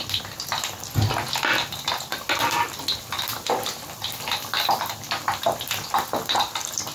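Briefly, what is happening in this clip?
Oil crackling and sizzling in a wok as filled martabak parcels in spring-roll wrappers deep-fry, a dense, even crackle of small pops.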